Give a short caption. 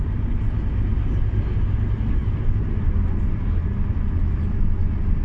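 Scania OmniLink CK270UB city bus heard from inside the passenger cabin: a steady, loud, low engine and drivetrain drone with a rumbling noise over it.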